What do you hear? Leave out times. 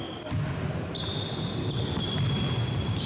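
Basketball game sounds on a wooden sports-hall court.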